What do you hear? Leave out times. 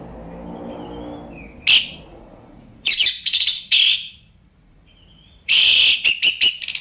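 Orange-headed thrush singing.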